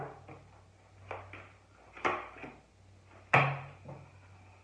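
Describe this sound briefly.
Tarot cards being handled and knocked against a hard surface: four sharp knocks.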